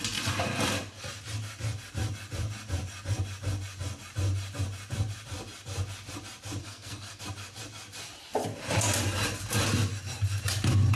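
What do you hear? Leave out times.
Scrubbing a burnt nonstick frying pan with a scouring pad in a stainless steel sink: rapid back-and-forth rasping strokes, gritty with baking soda, scouring off burnt-on residue.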